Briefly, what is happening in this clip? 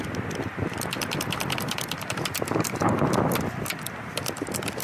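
Skate tool and truck hardware being worked by hand: irregular light metallic clicks and clinks as the tool's socket meets the axle nut and truck.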